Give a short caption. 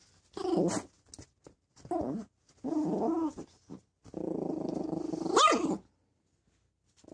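A 3-pound chihuahua growling aggressively in long, steady stretches, broken by a series of sharp, high yaps and snarls.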